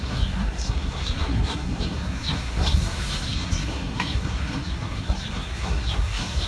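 Birds chirping: a steady run of short, high, falling notes, a few a second, over a constant low rumble.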